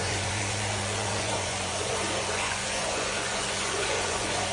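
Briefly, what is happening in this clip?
Aquarium filtration running: a steady rush of moving water over a constant low hum.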